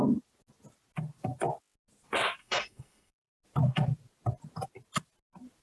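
Scattered light taps and clicks of a stylus on a tablet screen during drawing, with a couple of brief scratchy strokes and a soft thud at the start.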